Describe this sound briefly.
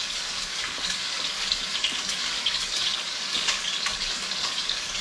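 Breadcrumbed coral trout pieces shallow-frying in coconut oil in a pan: a steady sizzle with fine crackling.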